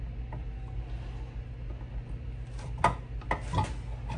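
A few light metallic clicks and taps as the aluminium halves of a two-stroke engine's crankcase are fitted together over the crankshaft, mostly in the last second and a half, over a steady low hum.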